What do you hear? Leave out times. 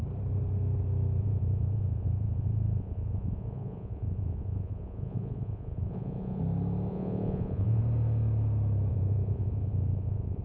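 Triumph Tiger 1200's inline-triple engine heard from the rider's seat while riding. It runs steadily in gear.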